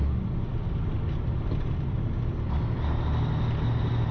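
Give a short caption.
A 1984 Peterbilt 362 cabover's diesel engine heard from inside the cab, working through a run of gear changes.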